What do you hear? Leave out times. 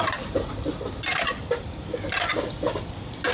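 Pesarattu (moong dal dosa) batter sizzling on a hot flat iron griddle.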